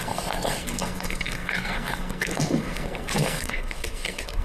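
A dog eating, close up: irregular wet smacking and crunching as it eats soft food from a bowl, then gnawing on a chew stick near the end.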